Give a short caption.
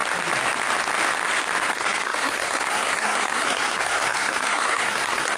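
Crowd applauding, many hands clapping at a steady level.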